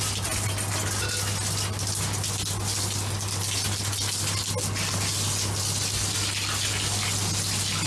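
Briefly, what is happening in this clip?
Water spraying from a garden hose onto shrub leaves and garden plants: a steady hiss with small irregular splashes.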